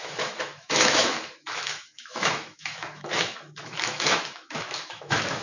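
Groceries being handled: packaging rustling and light taps in several short bursts, about one a second, as the milk packets are laid out.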